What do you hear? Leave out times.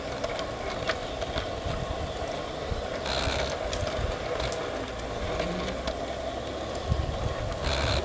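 Model garden-railway train running along its track: a steady drone from the locomotive's motor and gearing, with occasional clicks of the wheels over the rails.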